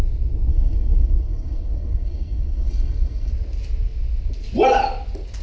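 A deep, steady low rumble that fades over the last second. About four and a half seconds in, one short, loud pitched cry rises above it.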